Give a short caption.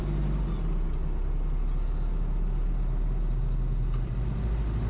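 1987 Toyota Land Cruiser BJ73's turbocharged 13B-T four-cylinder diesel engine running steadily on the move, with road noise.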